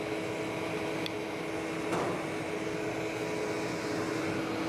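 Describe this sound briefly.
Coal forge's electric air blower running with a steady hum.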